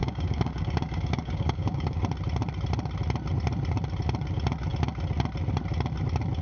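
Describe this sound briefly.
Harley-Davidson 122 Milwaukee-Eight V-twin with an S&S 475 cam, idling through a Two Brothers Racing exhaust with a raspy note.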